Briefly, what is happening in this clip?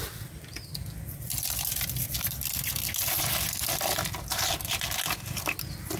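A wok of water boiling over a wood fire.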